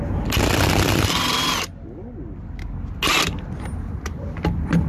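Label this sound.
impact wrench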